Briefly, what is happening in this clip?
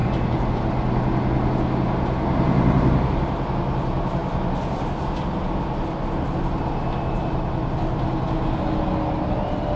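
Setra S 415 NF city bus under way, heard from inside: its diesel engine and Voith automatic gearbox running steadily, the engine pitch rising and falling as it changes speed and gears.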